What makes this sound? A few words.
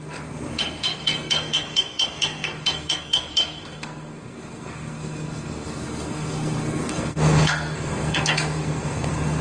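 MIG welder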